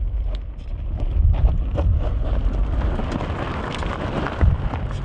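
Fat tyres of a twin e-bike off-road wheelchair rolling over a gravel track, with scattered clicks of stones under the wheels. The crunch of gravel swells as it passes close, loudest about four seconds in, over a steady low rumble.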